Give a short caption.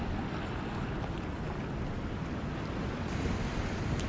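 Sea surf washing against a rocky shore, with wind buffeting the microphone in a continuous rumbling rush.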